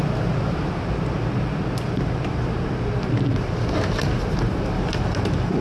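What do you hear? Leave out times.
Steady low background hum.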